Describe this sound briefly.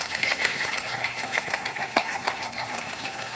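Soy sauce pouring in a steady stream from a Kikkoman bottle into a plastic measuring cup, splashing and trickling as the cup fills.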